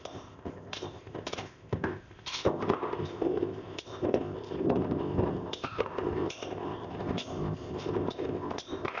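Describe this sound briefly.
Two metal-rimmed Infinity Nado 3 spinning tops battling in a plastic stadium: repeated sharp clacks as they strike each other and the bowl, over the steady whir of their spinning.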